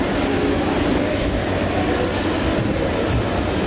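Steady, loud mechanical rush and hum of background machinery, even and unbroken.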